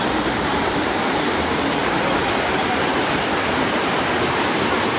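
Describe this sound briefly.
A shallow mountain river rushing over rocks in white-water rapids: a steady, unbroken rush of water.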